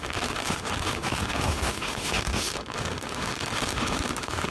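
Plastic shipping mailer crinkling and crackling irregularly as a kitchen knife saws and scrapes at it, with short sharp scratches; the blade is struggling to cut through.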